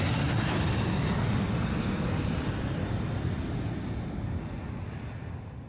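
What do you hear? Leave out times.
Jet airliner flying low overhead: a broad rushing engine noise with a faint high whine that drops a little in pitch early on, fading steadily away.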